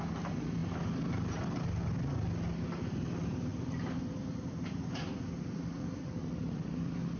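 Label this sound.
excavator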